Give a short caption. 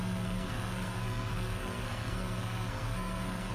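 XT-D3 Pro dual-extruder 3D printer running a TPU print: its stepper motors whir in short moves of varying length as the print head travels, over a steady hum and hiss.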